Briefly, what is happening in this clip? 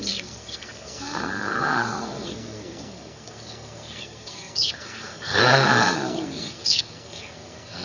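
An animal calling again and again.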